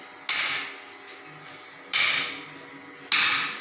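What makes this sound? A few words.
hammer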